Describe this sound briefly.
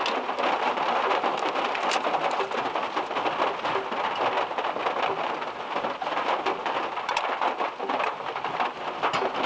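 Heavy rain drumming on a Volkswagen Beetle's metal roof, heard from inside the car: a dense, steady patter with individual drops ticking sharply through it.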